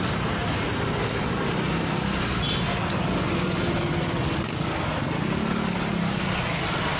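Motorbike engine running amid steady street noise, its pitch rising and then falling about five and a half seconds in.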